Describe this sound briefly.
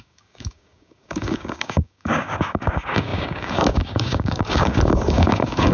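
Plastic packaging of a diamond painting kit crinkling and rustling as it is handled, with many small sharp clicks.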